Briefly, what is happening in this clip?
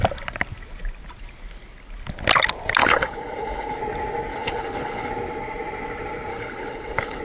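Underwater ambience picked up through a waterproof camera housing on a speargun.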